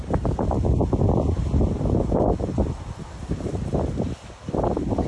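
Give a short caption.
Wind buffeting the phone's microphone, a loud low rumble that comes and goes in irregular gusts.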